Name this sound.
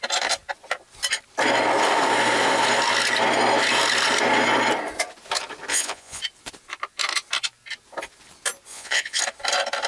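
drill press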